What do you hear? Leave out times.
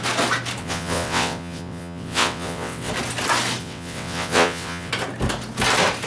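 Foam-board and shell model-railroad mountain scenery being pried and broken apart by hand: many sharp cracks and snaps in quick, irregular succession.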